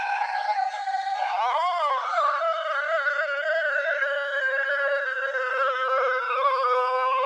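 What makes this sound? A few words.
siren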